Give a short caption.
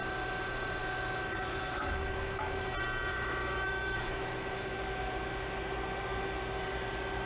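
Steady hum of a Hoston 176-ton CNC press brake's 14.75 hp hydraulic pump running idle, a quiet-running machine.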